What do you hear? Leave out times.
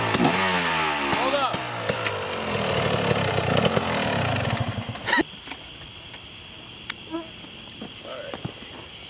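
KTM 250 SX two-stroke dirt bike engine revved hard during a rear-wheel burnout on pavement.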